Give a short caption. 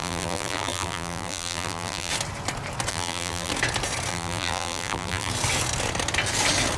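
Loose rattling and clattering from riding along a paved street, with irregular knocks over a steady low wind rumble on the microphone.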